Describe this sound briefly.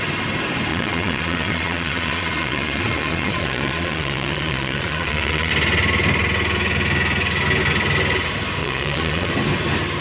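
Auto-rickshaw's small engine running as it drives along, heard from inside the open cabin as a steady drone with road noise.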